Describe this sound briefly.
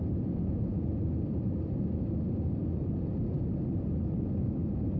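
Steady, unchanging cabin noise of an Airbus A320neo in flight, the engine and airflow heard from a window seat over the wing as a deep, even rumble.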